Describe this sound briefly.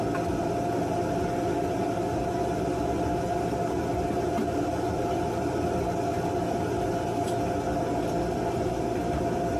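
Steady, loud machine hum with a fixed tone, engine-like and echoing in the food trailer's metal interior, from the trailer's running equipment.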